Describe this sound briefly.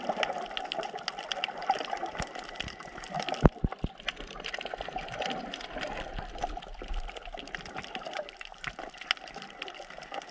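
Underwater water noise picked up by a submerged camera over a coral reef.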